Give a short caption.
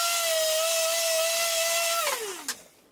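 Handheld electric sander running against a beech hammer handle with a steady high whine that sags briefly under pressure.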